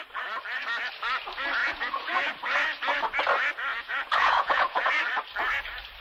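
A flock of birds calling at once: many short, overlapping calls in a dense, continuous chatter.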